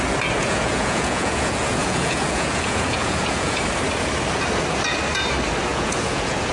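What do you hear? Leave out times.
Steady sizzling hiss of shredded carrots and other vegetables cooking in a huge cauldron.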